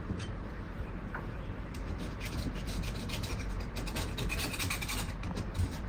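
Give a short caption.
Small hand scraper scratching and rubbing old wallpaper backing off a wall in short, irregular strokes.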